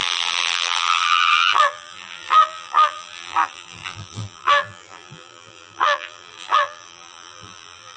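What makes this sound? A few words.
dog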